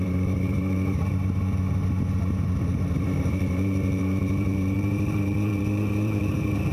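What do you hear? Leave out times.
Motorcycle engine running under way, its pitch climbing and sinking slowly as the throttle opens and closes through the curves.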